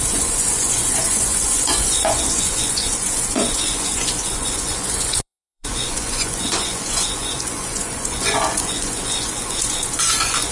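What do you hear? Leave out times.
Chopped onion and garlic sizzling in hot oil in a frying pan, a steady hiss with a metal spoon now and then clicking and scraping against the pan.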